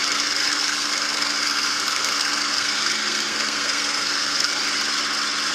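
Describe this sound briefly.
P-51 Mustang's Packard Merlin V-12 engine running steadily at reduced power on a landing approach, with the rush of airflow, heard from inside the cockpit.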